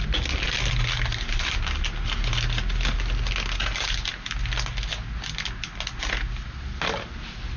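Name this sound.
packaging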